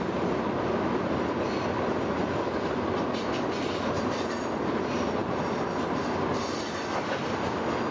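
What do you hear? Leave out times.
Freight train of tank cars rolling steadily past: a continuous rush of steel wheels on rail, with a thin steady whine of wheel squeal and scattered clicks.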